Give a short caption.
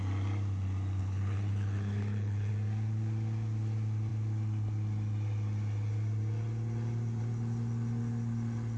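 A motor vehicle's engine running loud and close at a steady low pitch.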